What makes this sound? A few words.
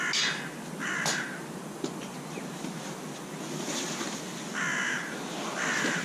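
bird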